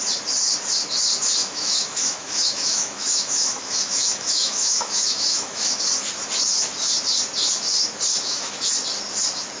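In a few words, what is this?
whiteboard eraser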